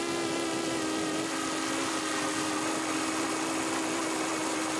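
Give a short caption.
Quadcopter drone's electric motors and propellers whining.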